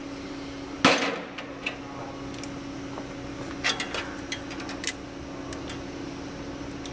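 Metal hand tools clacking and clicking as locking pliers (Vise-Grips) are worked on steel wire strapping an exhaust bracket: one sharp, loud clack about a second in, then a few lighter clicks around three and a half to four and a half seconds in, over a steady low hum.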